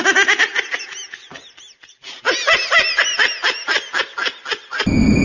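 A person laughing hard in quick, high-pitched bursts, with a short break about one and a half seconds in. Near the end a rushing noise starts.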